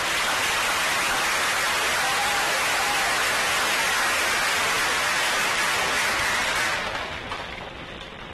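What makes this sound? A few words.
applause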